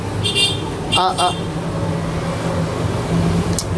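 Steady low drone of a running engine, with a short spoken word about a second in.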